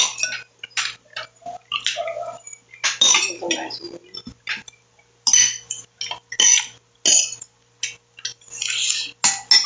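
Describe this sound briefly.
Metal spoon and fork clinking and scraping on a plate, in many short irregular clicks, with close-up chewing.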